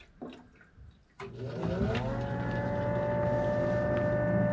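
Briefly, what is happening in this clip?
Water from a jug splashing into a condensate pump's reservoir.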